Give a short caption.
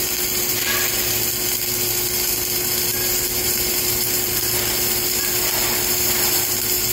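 Flux-cored arc welding on a vertical butt joint, laying the first stringer (root) pass.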